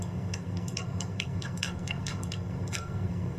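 A spoon stirring milk in a glass bowl, clinking irregularly against the glass.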